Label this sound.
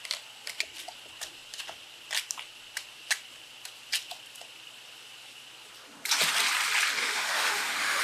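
knife cutting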